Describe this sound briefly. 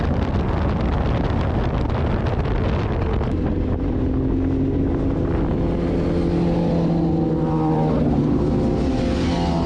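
Sport motorcycle riding along, with heavy wind rushing over the microphone.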